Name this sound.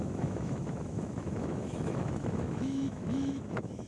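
wind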